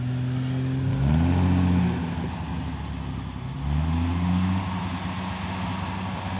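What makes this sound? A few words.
truck engine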